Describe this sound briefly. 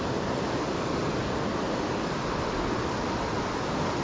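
A rocky mountain stream running over boulders and a small cascade into a pool: a steady, unbroken rush of water.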